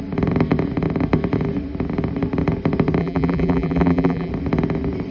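Norfolk Southern freight train's boxcars and tank cars rolling past: a steady rumble of steel wheels on rail with rapid clicking and rattling.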